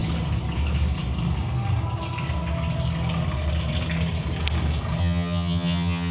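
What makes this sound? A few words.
machinery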